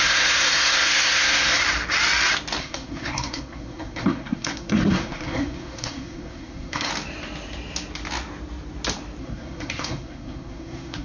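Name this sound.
drill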